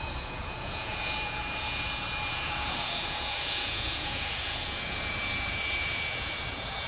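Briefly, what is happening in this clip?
Aircraft engine noise: a steady drone with a high whine made of several held tones that drift slightly in pitch.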